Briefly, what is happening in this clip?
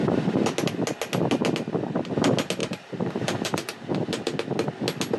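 Rapid clicking and metallic clatter as the electric water pump's finned motor housing with its stator is picked up and handled on the workbench.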